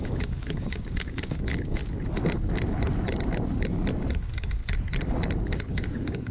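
Running footsteps on grass with gear rattling in a quick steady rhythm of about three to four a second, over the rumble of wind buffeting the microphone.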